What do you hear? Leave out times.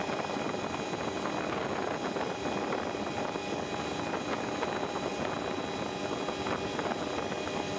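Helicopter in steady flight heard from inside the cabin: the engine and rotor run at a constant pitch, a broad rushing noise with a few steady high whining tones over it.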